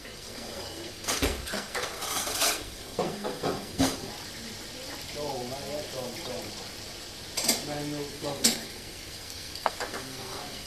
köln, maastrichter str., king wah - chinese food store
11.03.2009 21:30 alteingesessene chinesische garküche in der maastrichter str., köln / old-established chinese food store
Cologne, Germany